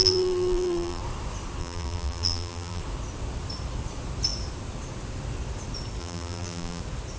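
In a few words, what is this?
bird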